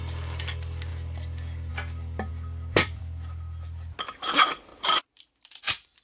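Sharp metallic clicks and clinks from handling a metal pressure pot and its air fittings: the lid being set and its knobs clamped, then a crisp snap near the end as an air-hose quick-connect coupler is pushed together.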